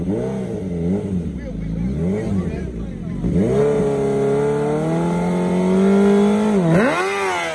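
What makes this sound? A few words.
motorcycle engine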